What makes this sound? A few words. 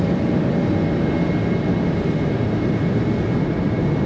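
ferry engine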